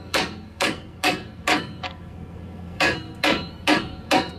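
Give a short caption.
Hammer striking a seal driver, tapping a new axle seal into a rear axle housing.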